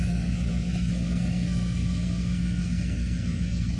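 A steady low mechanical hum over a constant hiss of rushing water.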